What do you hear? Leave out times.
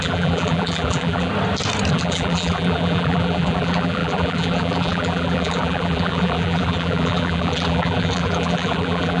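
Foil wrapper being peeled off a block of processed cheese, crinkling in short bursts, over a steady low hum.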